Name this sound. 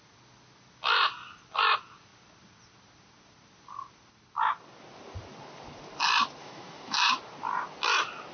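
raven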